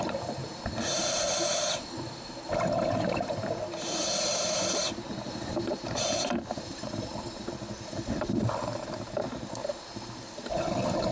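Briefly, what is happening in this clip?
Scuba diver breathing through a regulator underwater.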